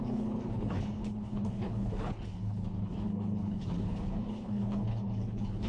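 2002 Subaru Impreza turbo wagon's turbocharged flat-four engine heard from inside the cabin, driven hard on a gravel rally stage, its note rising and dropping several times with throttle and gear changes. Sharp ticks of gravel striking the car's underside come throughout.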